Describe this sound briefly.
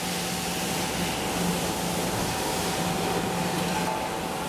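Machinery of an aluminum cookware production line running: a steady, loud machine din with a constant low hum and a constant higher whine.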